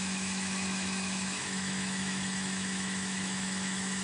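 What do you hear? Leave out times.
Tormach PCNC 1100 CNC milling machine cutting titanium with flood coolant: the spindle runs with a steady whine.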